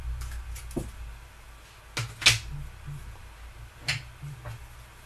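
Small plastic containers being handled and set down inside a clear plastic storage tub: a few sharp plastic taps and knocks, the loudest about two and a half seconds in, over a low rumble.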